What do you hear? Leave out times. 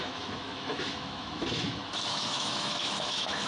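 A quick run of sharp knocks and clicks as the mould is broken away from a kiln-cast glass piece.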